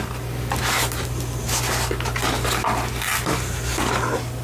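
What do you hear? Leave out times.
Unpacking and handling noises.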